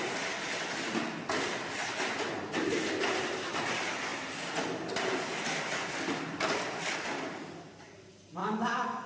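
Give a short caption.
Tamiya Mini 4WD car on a Super 2 chassis running laps on a plastic track: a steady motor-and-gear whir with its tyres and rollers rattling along the track walls, broken by frequent knocks.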